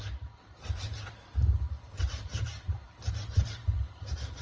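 Kitchen knife cutting raw turkey breast into small pieces on a plastic cutting board: repeated scraping strokes, roughly two a second, each with a dull knock of the blade on the board.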